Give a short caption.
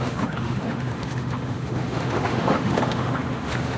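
Steady low hum of a moored narrowboat's engine idling, with faint irregular trickling and rustling over it.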